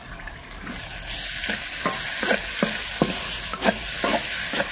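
Minced garlic frying in oil in a wok, with oyster sauce just added: a steady sizzle that swells about a second in. From about one and a half seconds in, a metal spatula scrapes and stirs across the wok about twice a second.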